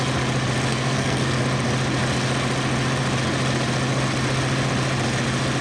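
A 1000 hp aircraft radial engine running steadily on a ground test stand, with a strong, unchanging low drone and no change in speed.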